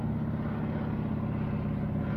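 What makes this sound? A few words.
airplane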